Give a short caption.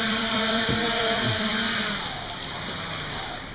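Homemade KK-board quadcopter's electric motors and propellers whirring steadily, the pitch wavering as the throttle shifts.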